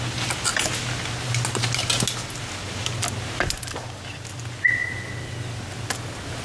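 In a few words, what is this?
coyote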